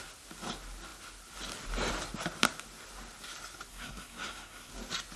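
Carpet tucking tool pushing the edge of a wool carpet under a wooden baseboard: a run of soft, short scraping and rustling strokes, with a louder scrape about one and a half seconds in followed by a single sharp tick.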